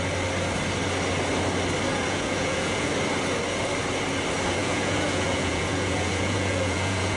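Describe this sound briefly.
Steady machinery din of a poultry processing line running, with a continuous low hum.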